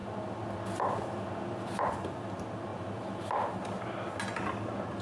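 Kitchen knife slicing a raw potato into rounds on a chopping board: three sharp knocks of the blade hitting the board about a second apart, then a few lighter taps near the end, over a steady low hum.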